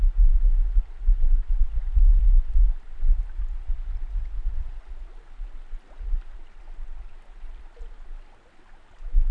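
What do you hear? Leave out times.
Creek current heard underwater through a submerged camera.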